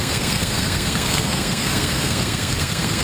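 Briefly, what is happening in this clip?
Steady, loud rush of airflow over a wing-mounted camera on a glider in flight: wind buffeting the microphone, strongest in the low rumble and unchanging throughout.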